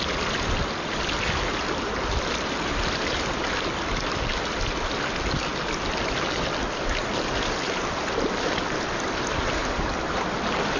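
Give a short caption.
River rapids rushing steadily, an even wash of fast-flowing water.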